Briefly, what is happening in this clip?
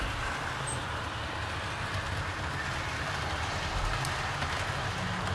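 HO scale model diesel passenger train running along the layout track: a steady rolling and whirring noise with a few faint clicks.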